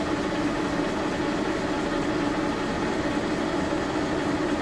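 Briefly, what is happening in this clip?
Metalworking machine tool running steadily: a constant drone with a steady whine on top.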